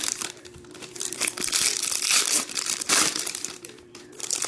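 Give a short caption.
Foil trading-card packs being torn open and crinkled by hand, with cards handled, in repeated bouts of rustling broken by short pauses.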